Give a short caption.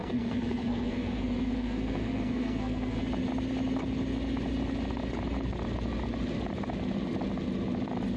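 Car engine and tyre noise on a wet road, heard from inside the cabin: a steady drone with a low rumble, its pitch drifting slightly up and down with speed.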